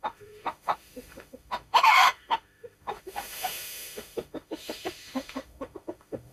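Hen clucking in short low notes, several a second, with one louder, harsher burst about one and a half seconds in.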